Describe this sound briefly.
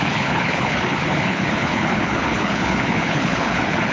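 The KA Dharmawangsa, a diesel-hauled long-distance passenger train, passes at speed.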